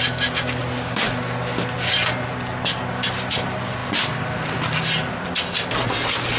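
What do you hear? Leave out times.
Steel shovel blade digging into packed soil and tree roots: an irregular string of sharp chops, knocks and scrapes, heard over a steady low hum.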